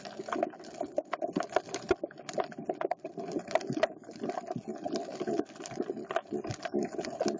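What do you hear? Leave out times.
Underwater sound on a coral reef: a dense, continuous crackle of tiny clicks over a steady low hum.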